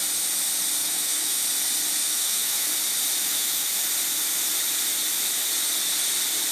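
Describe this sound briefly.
CNC milling machine running at its highest spindle speed while a 1/16 inch end mill cuts a cam groove into a brass disk: a steady high hiss and whine.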